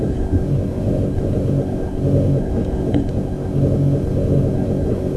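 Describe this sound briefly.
Steady in-flight drone of a Beechcraft Bonanza F33's piston engine and propeller.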